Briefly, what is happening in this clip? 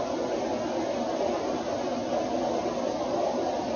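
Small waterfall on a mountain creek rushing steadily over boulders into a pool: an even, continuous rush of falling water.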